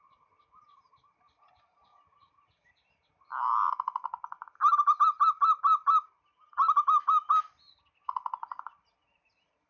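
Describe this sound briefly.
Zebra dove (perkutut) cooing.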